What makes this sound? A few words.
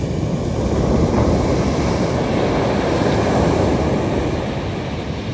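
ocean waves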